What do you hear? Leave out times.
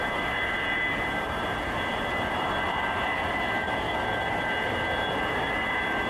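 Boeing 737-200's Pratt & Whitney JT8D jet engines running on the ground after landing: a steady rush of jet noise with a high whine over it.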